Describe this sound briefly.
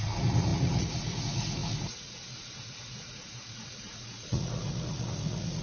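Airbrush spraying pink paint onto sneaker leather.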